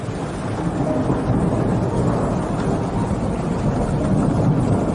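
Rolling thunder rumbling over steady rain, growing louder about a second in.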